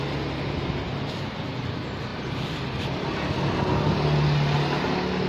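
Road traffic: a steady rumble of passing vehicles, with an engine's low hum growing louder about three and a half to four and a half seconds in as one goes by.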